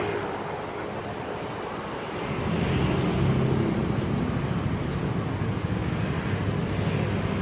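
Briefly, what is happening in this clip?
Motorcycle engine running under way in slow city traffic, with the noise of surrounding cars and road.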